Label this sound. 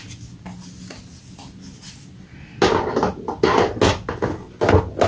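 ink pad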